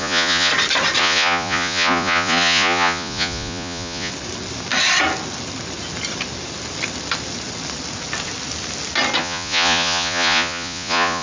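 Metal bench scraper scraping food residue off a steel spatula blade and across the griddle's steel cooktop in short scraping strokes, in runs at the start and again near the end with a quieter gap in the middle. A low sizzle from food frying on the hot griddle runs underneath.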